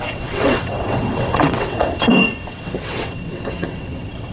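Metal hand tools clinking and clattering as a flat screwdriver is fetched, a handful of sharp clinks with the loudest about two seconds in, one ringing briefly.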